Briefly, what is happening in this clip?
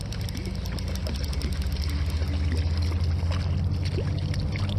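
Spinning reel being cranked with fine rapid clicking while a hooked trout is fought to the surface and splashes, over a steady low hum.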